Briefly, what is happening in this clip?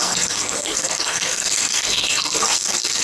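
Battered chilli fritters deep-frying in hot oil in a wok: a steady, crackling sizzle as more battered pieces are lowered into the oil.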